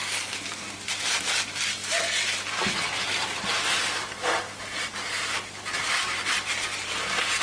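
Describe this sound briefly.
Paper tissue rubbed and wiped over the balsa wood of a model glider wing in repeated, irregular scratchy strokes, wiping away excess epoxy glue.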